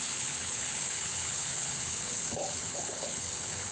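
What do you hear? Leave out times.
Sugar and water heating in a nonstick pan, a steady sizzling hiss as the sugar dissolves and the syrup starts to bubble at the edges, with a few short taps over it.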